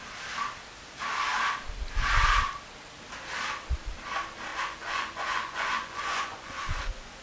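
Wooden hand float rubbed across a fresh cement-mortar screed, a scraping swish with each stroke, levelling and smoothing the surface. Two long strokes come first, then a run of shorter, quicker ones at about two a second.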